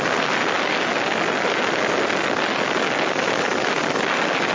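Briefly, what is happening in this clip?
Steady rush of wind on the microphone with road noise, recorded from a vehicle moving at about 75 mph on a highway.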